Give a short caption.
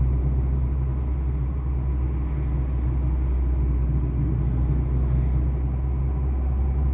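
Steady low road and engine rumble of a moving car, heard from inside the cabin.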